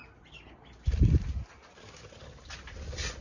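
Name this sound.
whistle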